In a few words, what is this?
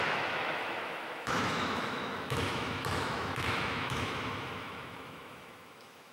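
basketball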